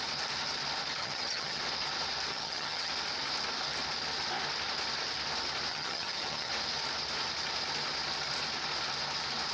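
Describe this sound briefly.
A 24-spindle high-speed steel-wire braiding machine running at speed, its spindle carriers travelling around the deck with a steady, dense clatter.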